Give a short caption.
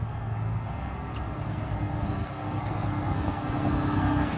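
Vintage bus engine running as the bus drives past and away.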